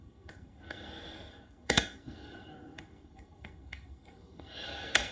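A plastic CD being worked at its edge to split its two layers: faint scraping and small clicks, with one sharp click about one and a half seconds in.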